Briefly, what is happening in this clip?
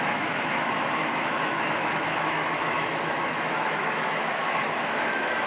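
Metal wheels of O-gauge model freight cars rolling steadily over the track, a continuous even rumble as a long string of covered hoppers and boxcars passes.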